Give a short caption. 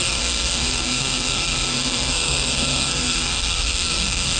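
Permanent-makeup tattoo pen buzzing steadily as its needle cartridge works pigment into the lip.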